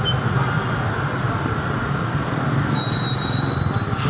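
Steady city street traffic noise, with a thin high-pitched squeal that comes in about three seconds in and lasts about a second.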